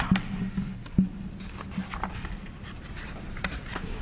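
Room tone in a pause between spoken sentences: a low steady hum with scattered small clicks and rustles.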